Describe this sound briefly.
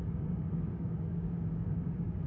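Steady in-flight cabin noise of an Airbus A350-1000: an even rush of airflow with a constant low hum from its Rolls-Royce Trent XWB engines.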